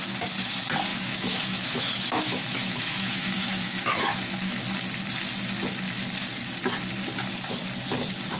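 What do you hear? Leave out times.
Carrots, cauliflower and onion sizzling in a coated frying pan while a slotted metal spatula stirs them, with scattered clicks and scrapes of the spatula on the pan.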